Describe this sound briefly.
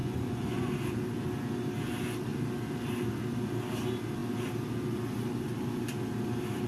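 Corded electric hair clippers buzzing steadily as they cut hair.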